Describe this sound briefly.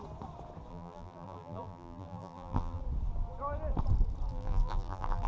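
Basketball bouncing on an outdoor hard court, a scattering of sharp knocks, with players' voices in the background.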